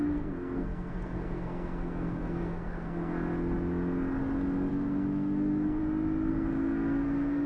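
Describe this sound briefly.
Porsche 718 Cayman's turbocharged four-cylinder engine accelerating, heard from inside the cabin.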